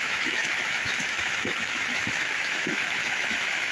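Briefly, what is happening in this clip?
Steady heavy rain from a hurricane's remnants, an even hiss with many individual drops ticking close by.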